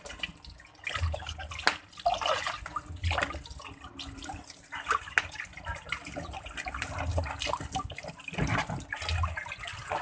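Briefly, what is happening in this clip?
Water splashing and sloshing in a plastic tub, with irregular splashes and drips as a palm civet is dunked and lifted out of it during a bath.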